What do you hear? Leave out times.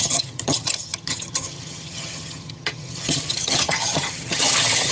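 Corrugated cardboard being folded and creased by hand: irregular scraping, rubbing and soft taps as the box flaps are bent and pushed into place.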